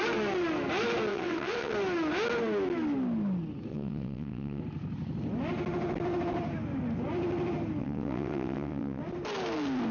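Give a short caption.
Several superbike engines revved in turn: quick throttle blips that climb and fall in pitch, one after another, with a few longer, louder bursts at high revs.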